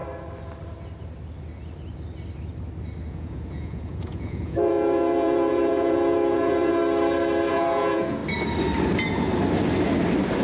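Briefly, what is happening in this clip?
CSX double-stack container train.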